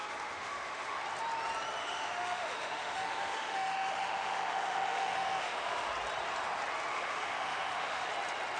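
Ballpark crowd applauding and cheering, with scattered voices carrying above the clapping, swelling slightly through the middle, as fans urge on a two-strike pitch in the ninth inning.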